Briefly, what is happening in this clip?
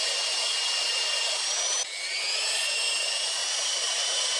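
Electric drill boring into a grapevine trunk, cutting a socket for a drill graft; the motor whines steadily as the bit chews into the wood.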